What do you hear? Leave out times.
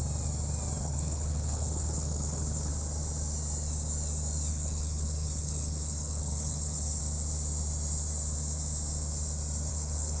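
A steady shrill insect chorus over a low steady hum.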